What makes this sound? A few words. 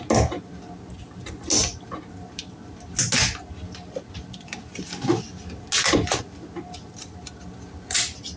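light switch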